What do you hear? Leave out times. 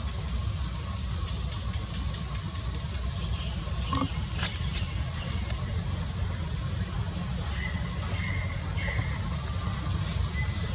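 Steady, high-pitched insect chorus buzzing without a break, with a few faint clicks and rustles.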